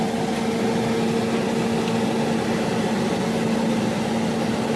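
Kitchen range hood exhaust fan running on its high setting: a steady rush of air with a constant low hum.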